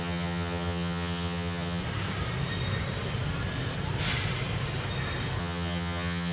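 Steady high-pitched insect chorus, one unbroken shrill tone, over a low rumble. A brief rustle about four seconds in.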